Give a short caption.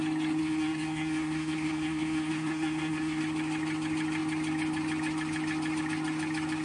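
A three-line V-fold hand towel paper folding machine running steadily: a continuous mechanical hum with a fast, even chatter from the folding rolls.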